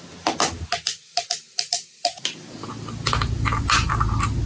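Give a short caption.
Keys of an Ajazz AK820 Pro mechanical keyboard clicking.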